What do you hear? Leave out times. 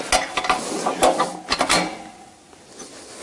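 Metallic clicks and knocks as a rubber wheel is worked off a steel axle on a hoist chassis and refitted.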